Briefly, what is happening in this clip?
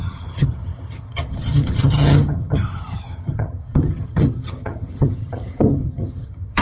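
Irregular clunks, knocks and scraping as a heavy steel Warn M12000 winch is shifted, tipped and handled on a wooden trailer deck while its replacement motor is fitted.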